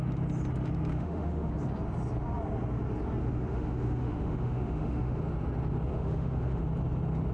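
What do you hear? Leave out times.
Tour coach engine running steadily, heard from inside the cabin.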